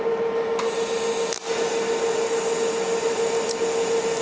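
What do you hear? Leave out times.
DC TIG welding arc on stainless steel from a Longevity Innovator 255i.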